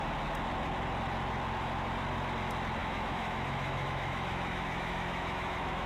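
Scania 113 truck's six-cylinder diesel engine running steadily at low speed as the loaded truck manoeuvres, loud and close.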